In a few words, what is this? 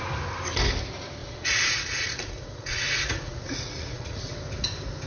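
oven door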